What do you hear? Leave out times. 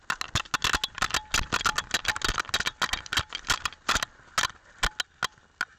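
Handling noise from a camera worn by a Jack Russell terrier: dense, irregular knocking, rattling and scraping as the housing bumps and rubs against the dog's fur and collar while it moves, with grass brushing past.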